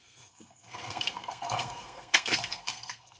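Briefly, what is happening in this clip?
Claw hammer striking and chipping floating ice in a chest freezer full of icy water: runs of sharp knocks and cracks, with water sloshing and splashing between them as the chunks are broken up and stirred by hand.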